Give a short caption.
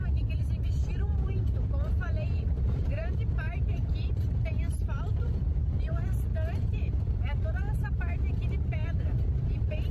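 Steady, loud rumble of engine and road noise inside a Volkswagen Kombi van's cabin while it drives, with a woman's voice over it.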